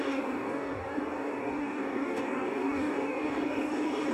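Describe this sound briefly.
Tractor engine running at a steady pace, heard from inside the cab while driving: a constant hum with no change in speed.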